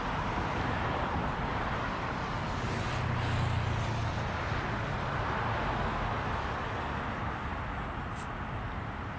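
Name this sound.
traffic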